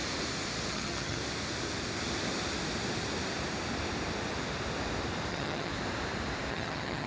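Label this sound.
waterfall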